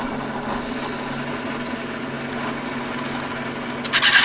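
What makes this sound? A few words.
drill press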